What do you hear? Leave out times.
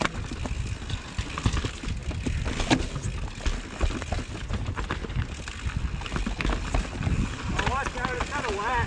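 Mountain bike descending a rocky dirt trail: tyres crunching and skittering over roots and rock slabs, the bike rattling over small hits, wind on the camera microphone and a steady high freehub buzz from the coasting rear hub.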